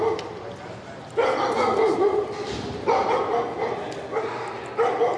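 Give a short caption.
Several dogs barking and yipping.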